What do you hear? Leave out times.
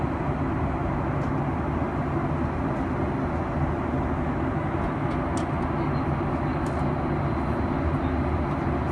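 Steady cabin noise of a Boeing 737-900ER in cruise flight, an even low drone of engines and airflow that holds steady throughout.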